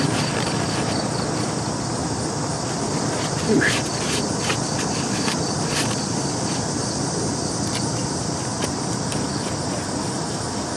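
Steady chorus of insects chirring in the grass, evenly pulsing and high-pitched, with a few faint clicks from hands working a bolt and rag about four to six seconds in.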